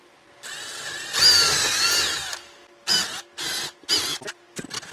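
Cordless drill driving a screw through a metal wall-mount bracket into a wooden wall. A long run first, its motor pitch rising and dipping under load, then three short trigger pulses and a few quicker ones near the end.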